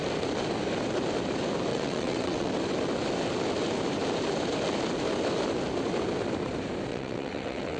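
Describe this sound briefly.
Motorcycle riding at road speed.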